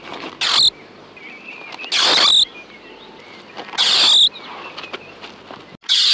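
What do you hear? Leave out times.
European mole squeaking.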